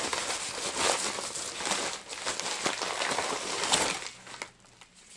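Plastic bubble mailer crinkling and rustling as it is handled, dense with small crackles, stopping about four seconds in.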